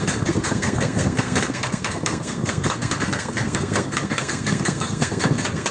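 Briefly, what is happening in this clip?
Power hammer pounding red-hot steel in rapid, evenly spaced blows, its motor running underneath.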